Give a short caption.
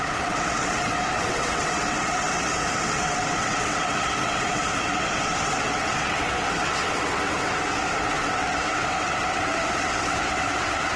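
Inside a Soviet-built 81-71 metro car under way: a steady, loud running noise of wheels on rail, with several whining tones from the drive that climb slowly in pitch as the train gathers speed.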